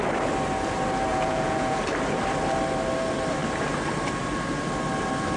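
Harbour background at a ferry landing: a steady low rumble of ships and water with a thump just after the start, and a held, multi-tone sound from about half a second to nearly three and a half seconds in.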